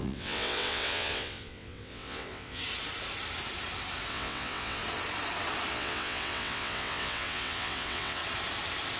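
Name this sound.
carpet extractor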